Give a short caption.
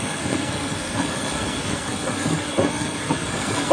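Water gushing steadily from a pump's outflow into a channel, with the steady hum of the pumping motor under it and a few light knocks and splashes.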